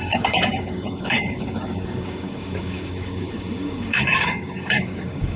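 White ceramic bowls and plates clinking against each other as they are handled on a shop shelf: a handful of sharp clinks, the loudest a little under four seconds in, over a steady low hum.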